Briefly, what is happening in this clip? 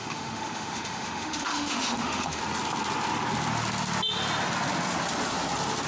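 Handheld angle grinder with a flap disc grinding a steel knife blade.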